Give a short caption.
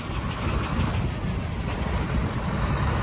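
A Freightliner FLD120 semi passes with its diesel engine running.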